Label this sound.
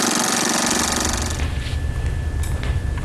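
buzz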